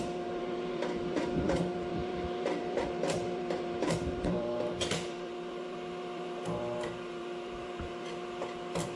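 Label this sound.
arc welder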